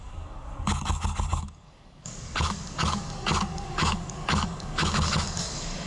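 Airsoft guns firing indoors: a short rapid burst about half a second in, then single shots about two a second.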